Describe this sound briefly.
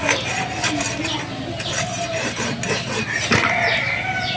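Birds chirping and calling.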